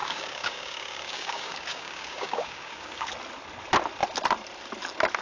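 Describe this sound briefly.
Stones being set and stacked by hand to line a ditch: irregular sharp clacks and knocks, many of them, over a steady rush of flowing water.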